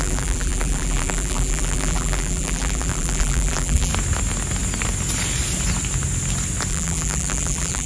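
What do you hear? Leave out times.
Light rain pattering, with many small irregular drop ticks over a low steady rumble.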